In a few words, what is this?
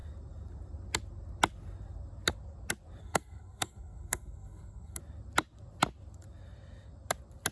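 knife chopping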